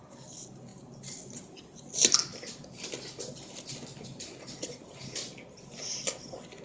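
A person biting into a pear, then chewing it with mouth closed. A sharp bite at the start is followed by faint chewing with a few louder clicks, the strongest about two seconds in.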